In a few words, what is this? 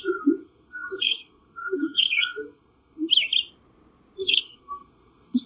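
bird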